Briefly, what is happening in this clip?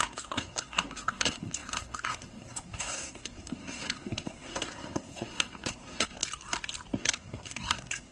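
Flavoured ice, including a passion-fruit ice heart, being bitten and chewed close to the microphone: rapid crunching and cracking that keeps going with brief gaps between bites.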